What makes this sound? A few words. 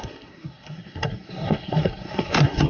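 rifle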